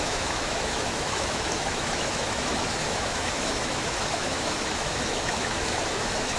Joneliškės, Lithuania, river Viesa
small river Viesa under the bridge
Utenos rajono savivaldybė, Utenos apskritis, Lietuva, 1 May